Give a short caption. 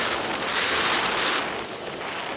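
Two-stroke enduro dirt bike engine revving up and down as it rides a dirt trail, buried under rushing wind buffeting on a helmet-mounted microphone and tyre-on-gravel noise.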